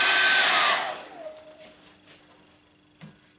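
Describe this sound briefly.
Hand-held hair dryer blowing over a wet watercolour sheet to dry it fully.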